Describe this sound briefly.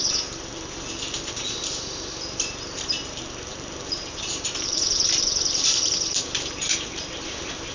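Acorn woodpecker's bill tapping at a wire-mesh seed feeder in short clusters of sharp clicks.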